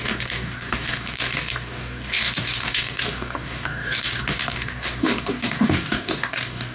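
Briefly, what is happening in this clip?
A cat's claws scratching and catching on a sisal-rope scratching post and batting a hanging toy mouse, a long uneven run of crinkly scratches and sharp clicks.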